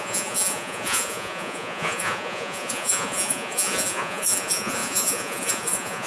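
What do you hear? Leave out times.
A dog spinning after its tail on a carpet and wood floor: irregular quick clicks and scuffling throughout.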